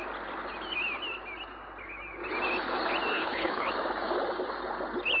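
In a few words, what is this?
weir water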